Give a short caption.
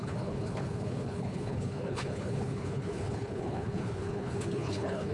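Steady drone of an airliner's jet engines at low power while it taxis after landing, heard inside the cabin, with a steady hum and a few faint clicks.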